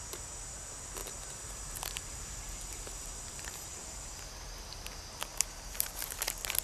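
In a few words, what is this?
insects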